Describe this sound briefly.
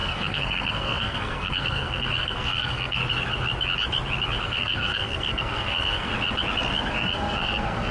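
A dense chorus of many small animals calling: a fast, high-pitched pulsing trill that never stops, over a low steady rumble.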